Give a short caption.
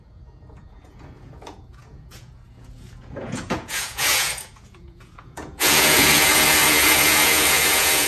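A few knocks and clinks of brake parts being handled.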